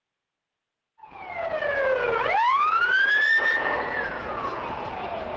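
Emergency vehicle siren wailing. It starts about a second in, dips in pitch, sweeps sharply up, then slides slowly back down, over a steady background noise.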